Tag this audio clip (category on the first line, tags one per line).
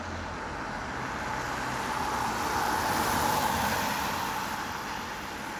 Soundscapes > Urban
Car
Drive-by
field-recording